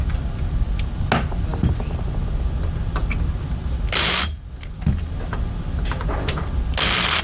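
DeWalt cordless drill driving screws in two short bursts of about half a second each, a few seconds apart. Before and between them come a few sharp clicks and knocks of tools and parts being handled.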